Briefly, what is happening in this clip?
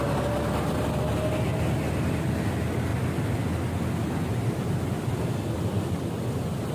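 Fast water rushing steadily down a concrete irrigation channel, a loud even noise.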